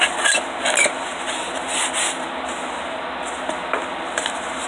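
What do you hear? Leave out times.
Handling of the collector's-set pin set and its packaging: scattered light clicks and rubbing.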